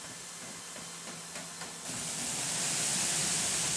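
Running noise of a C-17 Globemaster III on the ground: a steady hum with a few light clicks, then about two seconds in a much louder, even rushing noise comes in and holds.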